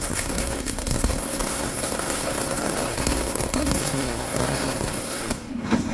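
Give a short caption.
MIG welding arc crackling and hissing on steel.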